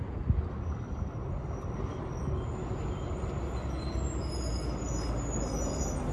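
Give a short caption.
Street traffic rumbling: a car passes.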